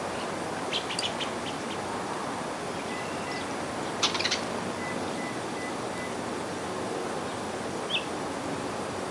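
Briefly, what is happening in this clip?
Small songbirds at backyard feeders giving short, high chirps, scattered in small clusters and single notes.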